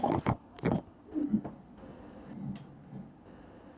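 Handling noise from the camera being moved and set in place: a quick run of sharp knocks and clatter in the first second, a softer knock a little later, then faint scraping and rustling.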